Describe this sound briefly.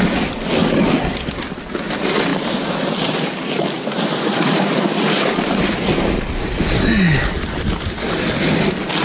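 Loose plastic wrap and bags crinkling and rustling without pause as gloved hands dig through them and the cardboard boxes beneath.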